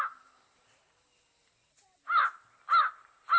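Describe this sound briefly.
A crow cawing.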